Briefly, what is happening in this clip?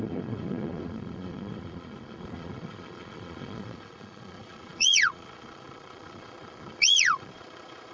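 Shepherd's whistle commands to a working kelpie.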